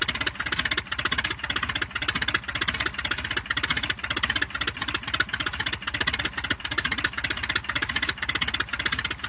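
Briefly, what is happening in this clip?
A de Havilland Tiger Moth's single four-cylinder inverted inline piston engine, heard from outside the aircraft, ticking over steadily with a fast, even beat of firing strokes and no revving.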